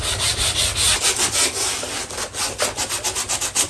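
Hand-sanding an exterior MDF column edge with a small folded piece of sandpaper: quick back-and-forth rubbing strokes, about five or six a second, coming faster in the second half.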